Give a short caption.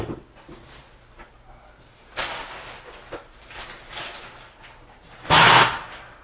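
Scattered light knocks and soft rustling from materials being handled on a workbench.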